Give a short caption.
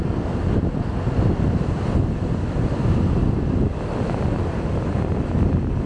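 Wind buffeting the microphone on a moving motorcycle taxi, over a steady low rumble of the motorcycle and road.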